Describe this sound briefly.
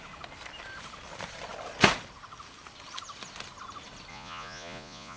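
Sharp chops of a knife cutting through cabbage stalks.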